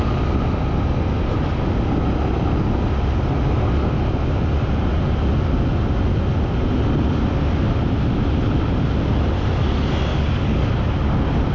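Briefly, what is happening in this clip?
Steady road noise of a vehicle on the move through traffic, with a deep, even rumble throughout.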